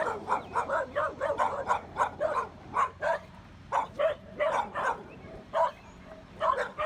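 A pack of several small-to-medium dogs barking repeatedly at once, short overlapping barks coming several a second, with a couple of brief lulls.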